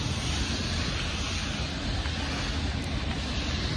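Steady outdoor street noise: road traffic with a low rumble of wind on the phone's microphone.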